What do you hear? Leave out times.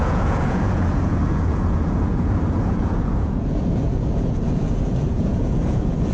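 Steady road and wind noise inside a car at highway speed, with a semi-truck passing close alongside.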